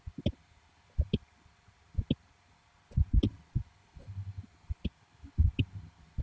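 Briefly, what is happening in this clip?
Apple Pencil tip tapping and stroking on an iPad's glass screen: faint, irregularly spaced clicks and light knocks, about fifteen in all, some in quick pairs.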